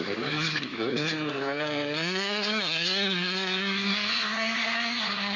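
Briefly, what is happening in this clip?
Hyundai i20 Coupe WRC rally car's 1.6-litre turbocharged four-cylinder engine at full speed.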